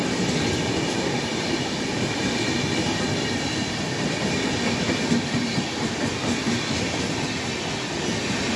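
Passenger coaches of an express train running past at speed: a steady loud rumble of wheels on the rails, easing slightly over the last few seconds as the end of the train nears.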